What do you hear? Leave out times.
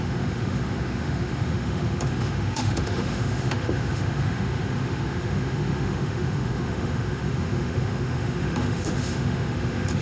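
Steady mechanical hum with a faint steady tone, like a kitchen fan running. Over it come a handful of short clinks of a metal ladle against a steel pot and a bowl as noodle soup is served out.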